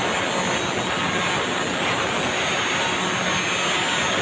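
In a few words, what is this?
angle grinder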